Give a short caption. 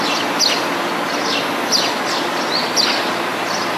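Outdoor ambience of small birds chirping in short, repeated high notes over a steady background noise.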